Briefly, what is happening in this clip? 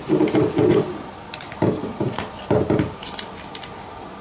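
Plastic K'nex rods and connectors being handled and snapped together by hand: scattered sharp clicks as pieces lock in, with short bursts of plastic rattling and rubbing as parts are fitted.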